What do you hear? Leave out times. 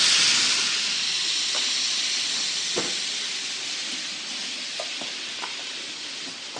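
HO-scale model train running past close by.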